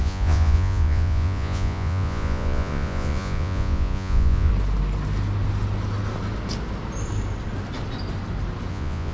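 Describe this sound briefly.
City street traffic: road vehicles running past.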